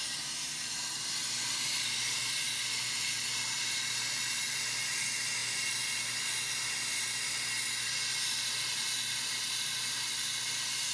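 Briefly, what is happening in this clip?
AMMCO brake lathe spinning a large brake rotor while its cutting bits take a fast cut across the rotor faces. The lathe motor gives a steady hum under a continuous, high-pitched metallic hiss and whine from the cut.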